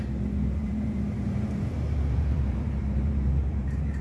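Steady low engine-like rumble with a constant hum, and a few faint clicks near the end.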